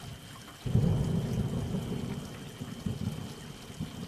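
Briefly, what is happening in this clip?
Thunderstorm.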